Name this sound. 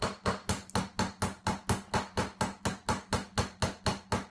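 hammer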